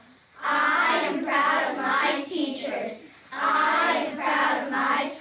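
A group of children reciting a school pledge together in unison, in phrases broken by two short pauses.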